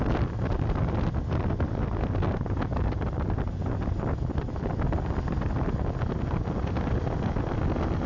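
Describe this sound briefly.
Wind rushing and buffeting over a microphone on a moving motorcycle, with a Moto Guzzi Bellagio's transverse V-twin engine running steadily underneath at road speed.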